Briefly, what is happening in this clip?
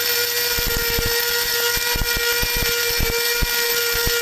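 Small electric blade spice grinder running steadily, grinding whole cardamom pods with their husks: a constant motor whine with irregular sharp clicks of the pods striking the stainless-steel cup.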